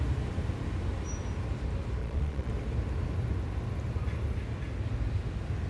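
Steady low outdoor rumble with a fluttering level; no distinct chewing or crunching stands out above it.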